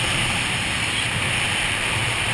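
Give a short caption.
Wind rushing over a helmet-mounted GoPro Hero2 while a snowboard slides and scrapes down groomed snow.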